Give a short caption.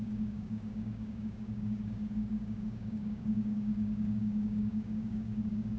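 A steady low machine hum, two low pitches held evenly with a faint rumble beneath, with no distinct events.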